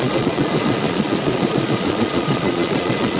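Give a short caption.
UH-1 Huey helicopter's two-bladed main rotor beating in a rapid, even chop.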